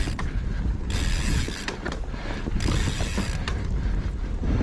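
Mountain bike rolling over a forest dirt trail: steady rumble of tyres and drivetrain, with a few sharp rattling knocks. A high hissing buzz comes and goes in stretches of about a second, three times.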